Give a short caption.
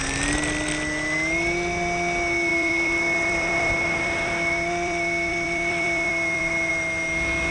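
Electric motor and propeller of a Multiplex FunCub RC model plane, heard from a camera on board.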